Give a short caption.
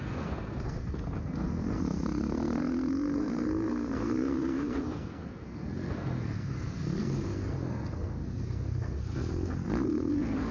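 MX1-class motocross bike engine racing, revving up and dropping back again and again as the rider opens and closes the throttle. Heard up close on the bike, over a steady rushing hiss.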